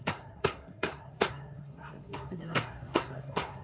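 Hammer striking metal in two quick runs of four blows, about two and a half blows a second with a short pause between the runs, each blow leaving a brief metallic ring.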